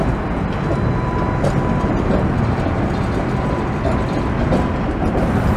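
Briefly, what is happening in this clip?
Trams passing on street rails, the wheels rumbling over the track, mixed with city traffic noise. The cars are Riga's Tatra T3 and Škoda 15T low-floor trams.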